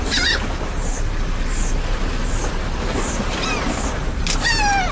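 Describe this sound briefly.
Birds calling over a steady hiss of coastal ambience: a few short cries that slide down in pitch.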